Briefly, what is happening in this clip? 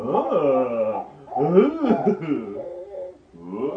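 A man and a baby making playful vocal sounds at each other: pitched calls that swoop up and down several times.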